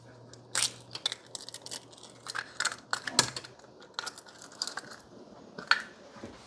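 Eggs frying in unsprayed nonstick skillets: a sharp crack at the start as an egg is broken, then scattered crackles and pops over a faint hiss. A faint steady hum lies under the first half.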